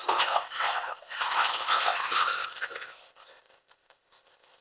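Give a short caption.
Water and mud sloshing and streaming through a round mesh basket as it is scooped through a muddy pool and lifted out.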